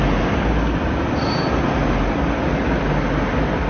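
Diesel truck engine running, a steady low rumble with general outdoor vehicle noise around it.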